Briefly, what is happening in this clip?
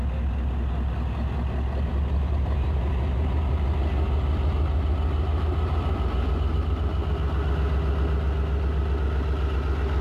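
ZCU-30 diesel-electric locomotive pulling a departing passenger train.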